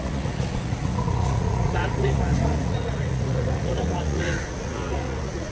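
Outdoor background chatter of several voices, with a motor vehicle's engine running low underneath, loudest through the middle few seconds.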